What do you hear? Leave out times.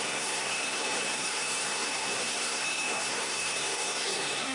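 Titan TTB350VAC 1300 W wet & dry vacuum running in blower mode, a steady loud rush of air with a motor whine.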